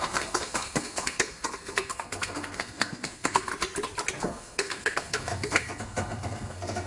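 A rapid, irregular run of light clicks and taps, starting about half a second in.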